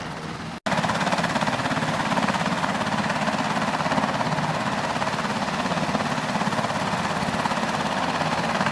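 UH-60 Black Hawk helicopter idling on the ground with its rotors turning: a steady engine-and-turbine noise with a rapid, even chop from the rotor blades. The sound drops out for an instant about half a second in, then comes back louder and steady.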